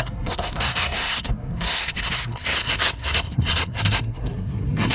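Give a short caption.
Steel spade blade scraping along the edge of a concrete sidewalk in quick, irregular strokes, cutting and scraping dirt and grass off the concrete.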